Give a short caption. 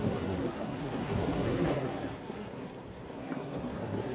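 Big storm surf breaking and washing up a sandy beach: a continuous rush of surf that swells and eases with each set of waves, with wind buffeting the microphone.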